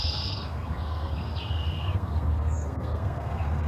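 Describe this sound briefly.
A low, fluttering rumble of wind on the microphone.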